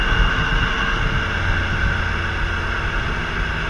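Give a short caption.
Yamaha Tracer 900's three-cylinder engine running on the road, mixed with heavy wind rush on the microphone, the engine tone easing as the bike slows. Two sharp knocks stand out.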